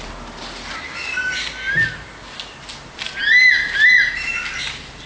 綠屋民宿, 桃米里Puli Township - Bird calls
Bird calls
Zoom H2n MS+XY
Nantou County, Taiwan